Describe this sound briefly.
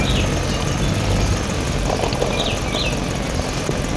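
Birds chirping.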